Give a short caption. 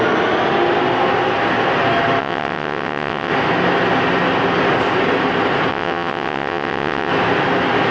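Axelson 39" x 108" heavy-duty engine lathe running at its top spindle speed of 555 RPM, a steady mechanical whir and rumble from its 25 HP main drive and geared headstock.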